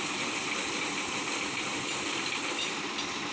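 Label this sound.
truck engine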